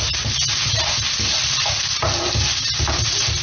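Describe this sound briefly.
Rice toasting in butter and oil in a frying pan, sizzling steadily while a wooden spoon stirs it, scraping and knocking against the pan.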